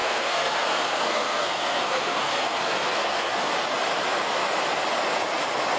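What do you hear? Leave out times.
Flood-swollen river pouring over a dam spillway and churning into whitewater below: a steady, unbroken rush of water.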